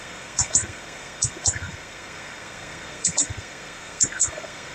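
Computer mouse button clicking four times, each click heard as a quick pair of sharp ticks a fraction of a second apart.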